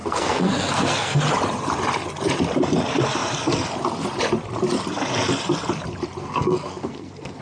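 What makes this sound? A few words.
water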